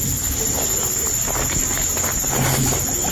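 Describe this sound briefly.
A hen clucking softly now and then.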